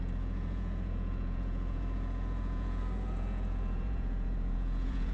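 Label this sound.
tractor engine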